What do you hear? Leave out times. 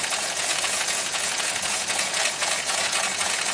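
Gauge 1 live-steam model of an LMS Duchess locomotive, twin-cylinder and gas-fired, running on the spot: a steady, rapid stream of exhaust beats with steam hiss.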